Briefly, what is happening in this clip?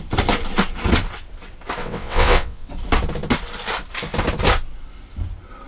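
Items being lifted out of overhead wall lockers and moved about: a string of irregular sharp knocks and clunks of hard objects against the cupboard shelves and doors.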